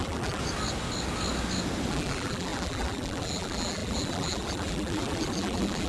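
Night outdoor ambience: an insect chirping in short, evenly spaced pulses, a few a second in loose runs, over a steady low background rumble.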